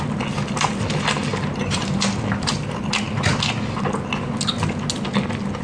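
A person chewing a mouthful of rice, with small scattered clicks and scrapes of a plastic spoon in a styrofoam food box. Under it runs a steady low hum from the room's air conditioner.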